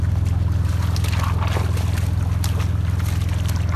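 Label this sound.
water splashing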